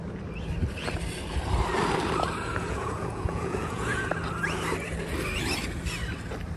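Remo 9EMU electric RC short course truck driving, its motor and drivetrain whining up and down in pitch with the throttle, loudest from about one and a half to five and a half seconds in, over a steady low wind rumble.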